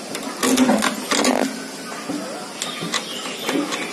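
A metal cable lug and bolt clicking and scraping on an inverter battery's terminal post as the lug is fitted back on by hand. There are two brief louder rasps, one under a second in and one about one and a half seconds in, then a few small clicks.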